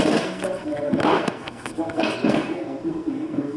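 Foil wrapper of a trading-card pack crinkling and tearing as it is ripped open by hand, in three short bursts, with the cards inside being slid apart.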